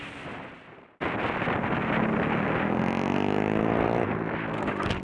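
Wind rush and vehicle noise fade and then cut off abruptly about half a second in. An engine then accelerates, its note rising steadily in pitch for about two seconds before dropping out. A few sharp knocks follow near the end.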